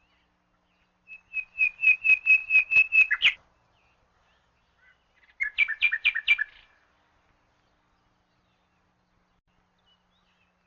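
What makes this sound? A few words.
bird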